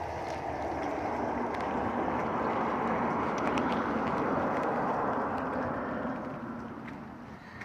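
Steady rush of running water from a backyard koi pond's circulation, with the air stones switched off, fading away near the end.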